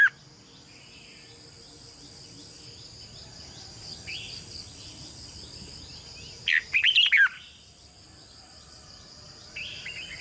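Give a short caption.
Red-whiskered bulbul singing.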